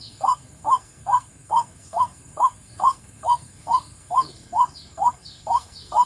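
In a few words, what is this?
waterhen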